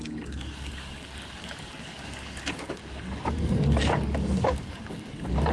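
Low steady hum of a small boat's electric trolling motor, with rumbles of wind on the microphone in the second half and a few sharp knocks.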